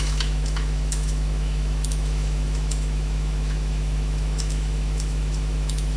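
Scattered computer mouse and keyboard clicks at irregular intervals, over a low steady electrical hum.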